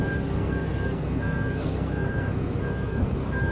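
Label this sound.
reversing alarm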